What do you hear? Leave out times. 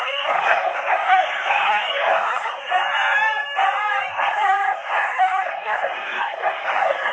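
Several huskies yowling and howling at one another in overlapping, rising-and-falling calls.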